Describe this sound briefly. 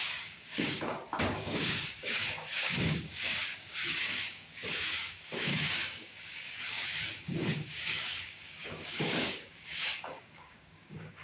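Paint roller on a long pole worked back and forth across a ceiling with wet paint: a repeated rasping, sticky rub with each stroke.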